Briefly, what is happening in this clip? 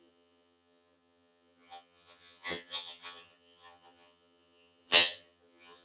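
Hand tools and metal parts being handled during work on a scooter's front end.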